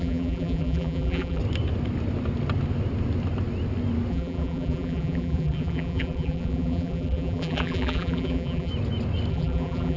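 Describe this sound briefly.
Steady low hum, with scattered sharp clicks and knocks from fishing tackle being handled: the rod and a spinner lure worked in the hands.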